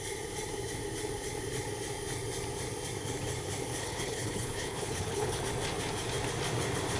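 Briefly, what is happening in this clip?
Accucraft 45 mm gauge live-steam model of the Isle of Man Railway Beyer Peacock 2-4-0T No 5 Mona running with a coach: a fast, even chuff of its exhaust mixed with the wheels on the track, growing steadily louder as it approaches.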